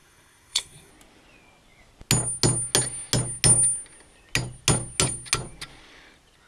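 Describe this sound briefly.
Hammer blows on a steel punch held in a bench vice, driving out an old leaf spring bush: sharp, ringing metal strikes in quick runs of about five.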